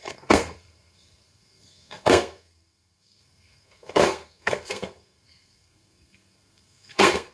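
Boxed Funko Pop vinyl figures dropped one after another onto a bed: a sharp slap of cardboard and plastic packaging each time, about five in all, two coming in quick succession around the middle.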